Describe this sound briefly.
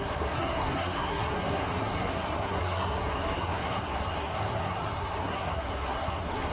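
Steady low engine drone with rolling and wind noise from a utility vehicle moving slowly.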